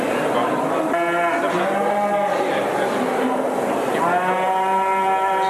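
Cattle mooing: two long moos, the first about a second in, the second starting about four seconds in and held longer, over steady background noise.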